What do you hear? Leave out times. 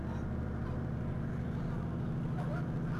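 Mercedes-Benz Citaro city bus's rear-mounted diesel engine idling steadily while the bus stands at a stop.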